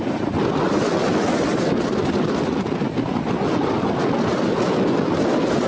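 Large waterfall's falling water rushing in a loud, steady wash of noise.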